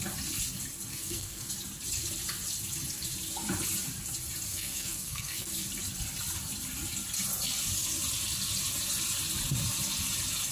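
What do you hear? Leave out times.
Kitchen tap running into a stainless steel sink as food is rinsed under the stream, with a few short knocks as things are handled.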